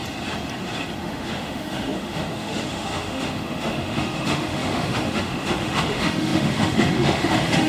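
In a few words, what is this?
steam locomotive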